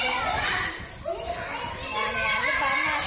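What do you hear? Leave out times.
Several children playing a running game, shouting and laughing excitedly, their voices overlapping without a break.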